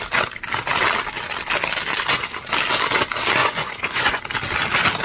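Thin clear plastic packaging bag crinkling as it is pulled open by hand, an irregular run of sharp crackles.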